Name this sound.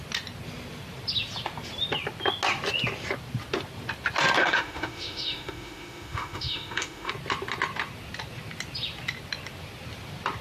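chainsaw parts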